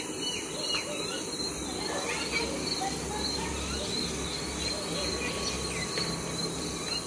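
Steady high-pitched chorus of insects such as crickets, with a few faint short chirps over it.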